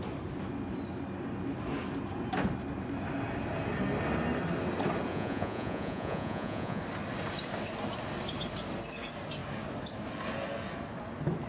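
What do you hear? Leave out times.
Milan Peter Witt tram of the 1928 design running on street track: a steady rumble of motors and wheels with a few clanks.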